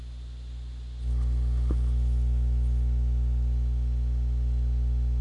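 Steady electrical mains hum with low buzzy overtones, stepping up louder about a second in and then holding steady.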